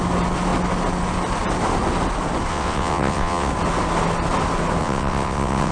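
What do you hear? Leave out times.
Suzuki GSX-R1000 motorcycle engine running at a steady cruise, holding an even drone with little change in revs, under heavy wind noise on the microphone.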